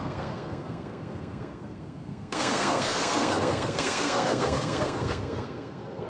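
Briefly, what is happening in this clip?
Truck-mounted multiple rocket launchers firing a salvo, a loud rushing roar of rockets leaving their tubes. The roar fades.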